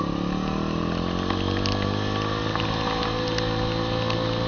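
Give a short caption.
Sinnis Apache 125's single-cylinder engine under way, heard from on the bike.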